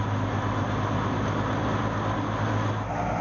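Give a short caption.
Old Fiat 480 tractor's diesel engine running steadily under load, driving a wheat threshing machine through a long shaft, with the thresher running.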